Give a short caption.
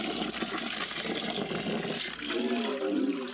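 A stream of water pouring and splashing into a plastic bucket of ground wet wheat as the mash is tipped in from a steel pot.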